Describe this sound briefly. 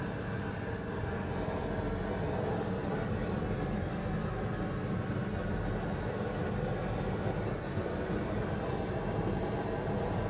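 Hose-fed gas blowtorch burning steadily as its flame singes the fur off a carcass.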